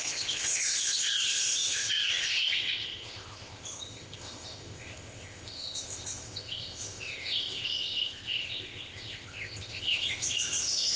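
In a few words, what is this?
bird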